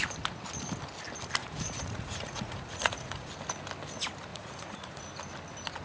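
Hoofbeats of a saddled Quarter Horse loping on a lunge line over arena dirt, an irregular run of dull thuds and sharper clicks.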